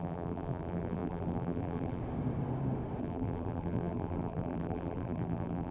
Fisksätra, Nacka, Suède - Passage du train
1 May 2013, ~17:00